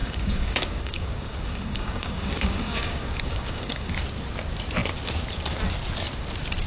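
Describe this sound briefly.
Vervet monkeys handling a card-covered book and shifting in dry grass and leaf litter.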